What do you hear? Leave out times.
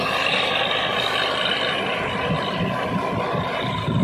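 Sonalika DI 60 tractor running under load, driving a rotavator through flooded paddy mud while puddling.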